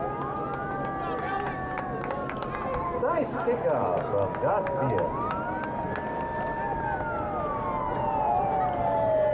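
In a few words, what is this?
siren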